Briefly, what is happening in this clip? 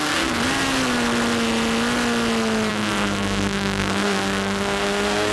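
Onboard sound of a Honda CBR1000 sportbike's inline-four engine at track speed, under heavy wind rush on the microphone. The engine pitch slides down and back up several times.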